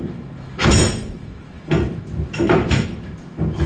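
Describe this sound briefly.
Wool press hydraulic ram, a steel rod, being pushed and worked into its cylinder by hand, tight on its new O-rings: irregular knocks and scraping clunks.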